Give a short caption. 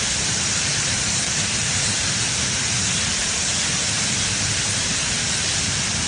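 Steady forest ambience: an even, high-pitched hiss with no distinct calls or knocks, over a faint low rumble.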